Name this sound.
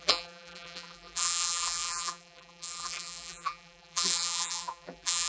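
hairspray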